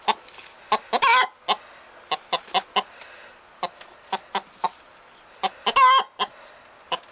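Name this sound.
chicken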